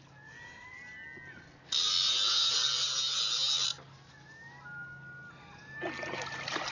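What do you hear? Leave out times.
A fishing reel's ratchet buzzing as a hooked fish pulls line off it, in two runs.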